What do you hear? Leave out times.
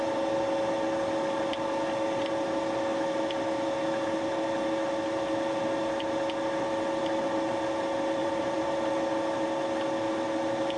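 Milling machine running steadily with a constant hum, its spindle turning a Wohlhaupter UPA5 facing and boring head on the final boring pass through a plastic bearing seat.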